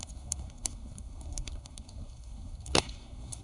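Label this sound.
campfire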